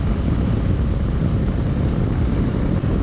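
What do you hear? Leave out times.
Kawasaki KLR 650 single-cylinder motorcycle cruising at road speed, its engine drone mostly buried under steady wind buffeting on the microphone.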